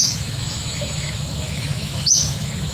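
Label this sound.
bird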